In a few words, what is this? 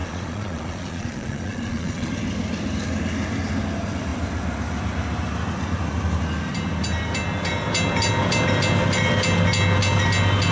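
freight train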